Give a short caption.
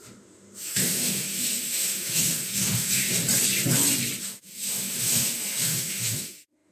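Kitchen tap running into a stainless steel sink as it is rinsed after scrubbing, water splashing on the metal and on her hands.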